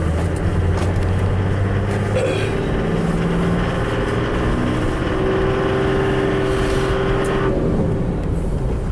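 Engine and road noise of a moving vehicle, heard from inside. The engine note strengthens for a few seconds, then drops away about seven and a half seconds in as the revs fall.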